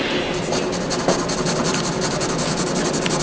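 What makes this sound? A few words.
brush on paper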